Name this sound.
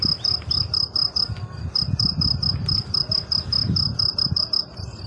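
insect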